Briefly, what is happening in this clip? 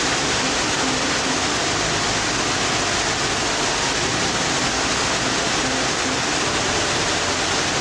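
Waterfall: the steady, even rush of falling water.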